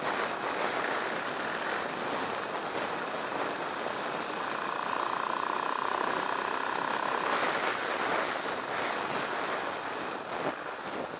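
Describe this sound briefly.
Off-road motorcycle engine running while riding a rough grass track, with wind noise on the bike-mounted microphone.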